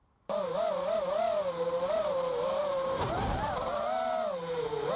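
Brushless motors and propellers of an FPV racing quadcopter whining. They cut in suddenly about half a second in as it lifts off again after a crash, the pitch rising and falling with the throttle. A brief low rush comes about three seconds in.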